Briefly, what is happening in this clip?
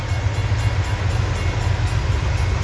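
Diesel locomotive of an approaching ballast train, its engine a steady low rumble that slowly grows louder as it nears.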